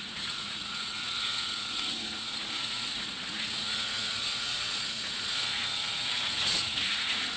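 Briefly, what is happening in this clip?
Dirt bike engine running at varying revs, its pitch rising and falling with the throttle, over steady wind noise and rattling knocks from the rough trail.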